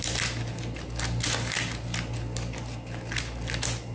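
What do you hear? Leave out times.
Baking paper and a plastic food glove crinkling and rustling in irregular bursts as a gloved hand places and pats out rounds of pizza dough on a paper-lined baking tray, over a steady low hum.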